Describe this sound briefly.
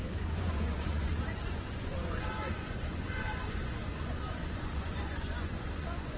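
City street noise.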